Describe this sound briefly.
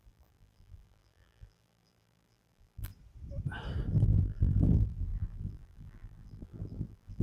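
Wind buffeting the microphone in irregular gusts.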